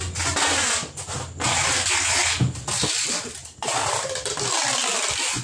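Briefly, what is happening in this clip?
Plastic packaging being handled close by, crinkling and rustling in irregular loud bursts with short pauses between them.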